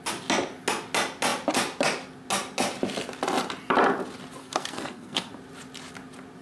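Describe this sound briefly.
Hammer striking a chisel driven under parquet wood floor tiles to break them up and pry them loose.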